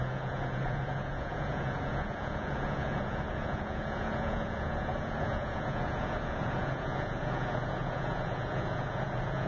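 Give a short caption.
Scania K410 coach's rear-mounted engine running steadily with a low hum.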